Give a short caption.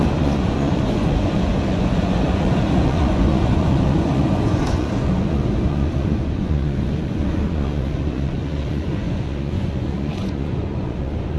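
VL11M electric freight locomotive hauling a container train.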